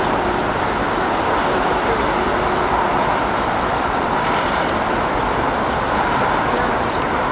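Steady outdoor rumble with no clear single source, broken by two short, high bird chirps, one about halfway through and one near the end.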